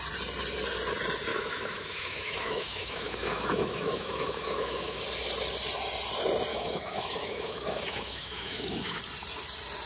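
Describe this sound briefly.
Garden hose spray nozzle jetting water into a muddy hole, a steady hiss and splash of water on wet soil as it washes dirt away from a buried aluminum casting.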